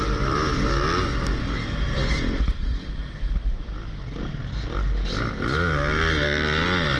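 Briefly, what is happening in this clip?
Dirt bike engine heard from onboard the bike, revving up and down over and over as it rides a motocross track, its pitch rising and falling with the throttle.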